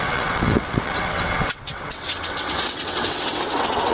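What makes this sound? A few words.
model steam locomotive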